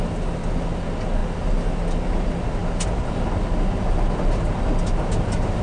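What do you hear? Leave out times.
A four-wheel drive's engine and tyres running on a dirt road at about 30 to 38 km/h, a steady low rumble heard from inside the cabin. A few sharp clicks are scattered through it.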